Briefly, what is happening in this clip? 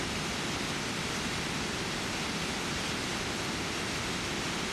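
Narva Falls: a broad waterfall on the Narva River at high flow, with water pouring over a wide rock ledge into churning rapids. A loud, steady rush of falling water.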